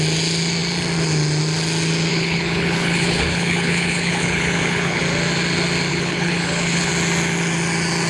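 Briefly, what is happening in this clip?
A farm tractor's diesel engine runs at full throttle, pulling a weight-transfer sled.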